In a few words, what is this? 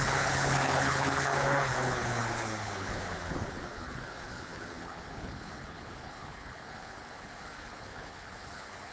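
drone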